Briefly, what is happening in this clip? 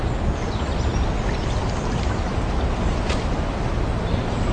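Shallow brook water trickling and sloshing around a person wading in wellies and clearing a debris blockage.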